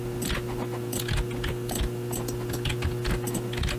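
A handful of faint clicks of computer keyboard keys being pressed, roughly one a second, over a faint steady hum.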